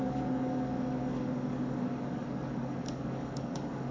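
Computer mouse clicking: three short, faint clicks close together near the end, over a steady low electrical hum.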